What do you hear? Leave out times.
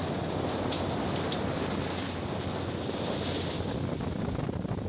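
Steady low drone of a tuna longline fishing vessel's engine, under a loud rush of wind and churning sea water along the hull, with a few light knocks from work on deck.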